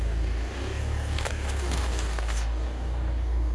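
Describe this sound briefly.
Car tyre rolling over and crushing things on asphalt.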